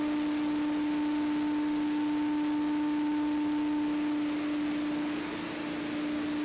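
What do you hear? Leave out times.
Industrial centrifugal blowers and plant machinery running: a loud, steady drone with a strong hum tone over an even rushing noise.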